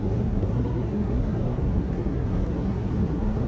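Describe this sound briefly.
Steady city street noise: traffic rumble mixed with wind buffeting the microphone.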